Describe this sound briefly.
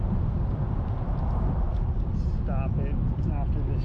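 Steady low rumble of wind on the microphone while riding a bicycle, mixed with traffic noise from the highway alongside.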